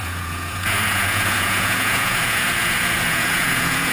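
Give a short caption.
Snowmobile engine running while riding.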